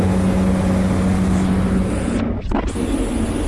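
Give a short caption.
Cessna Caravan cabin noise in flight: the steady drone of the Pratt & Whitney PT6A turboprop engine and propeller, with constant low hum tones.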